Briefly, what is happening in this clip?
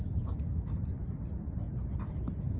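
Dogs fetching tennis balls on bare dirt, giving short whimpering cries, with scattered light clicks and scuffs over a steady low rumble.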